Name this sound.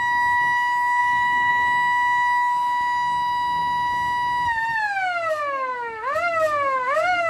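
motor siren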